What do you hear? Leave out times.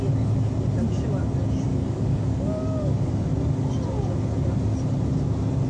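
Steady drone inside an airliner's cabin during the climb after takeoff: a low engine hum with a steady higher tone above it. Faint snatches of passengers' voices come and go over it.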